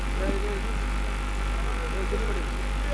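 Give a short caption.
Indistinct background talk from several people, over a steady electrical hum.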